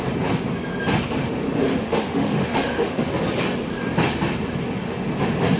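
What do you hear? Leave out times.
Rajdhani Express train with Tejas coaches running along the track: a steady rumble of wheels on rail, with irregular clacks and knocks as the wheels pass over rail joints.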